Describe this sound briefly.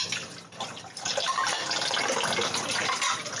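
Water running from a kitchen tap into a sink as dishes are rinsed by hand under the stream.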